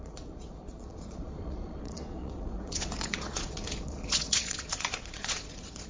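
Lipstick packaging being torn and crinkled open by hand: a few faint clicks at first, then quick rustling and crackling from about three seconds in until near the end.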